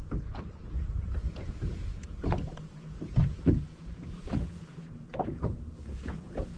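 Water lapping and slapping against the hull of a bass boat, with irregular knocks on the deck and a faint steady hum partway through.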